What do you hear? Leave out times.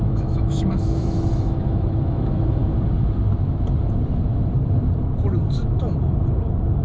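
Steady engine and road rumble inside the cabin of a Fiat 500 1.2 cruising on an expressway.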